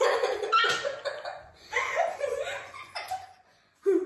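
Laughter and wordless vocal noises from a woman and children, in short bursts, breaking off into silence about three and a half seconds in before a short held vocal sound.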